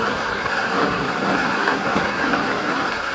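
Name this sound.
motorcycle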